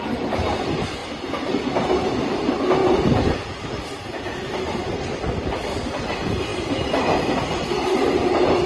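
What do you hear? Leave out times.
JR Freight EH200 electric locomotive and its train of Koki container flat wagons passing through a station at speed, wheels clattering over the rails.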